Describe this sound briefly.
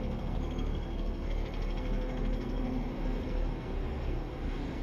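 City street traffic: cars and a bus passing close by, a steady rumble of engines and tyres.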